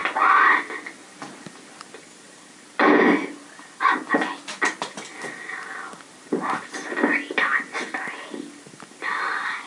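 Whispering and indistinct, breathy speech, with a louder burst of voice about three seconds in and softer murmurs after it.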